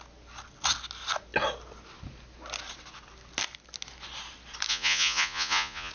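Paper and card packing being unfolded and handled by hand: irregular crinkling and crackling with several sharp snaps.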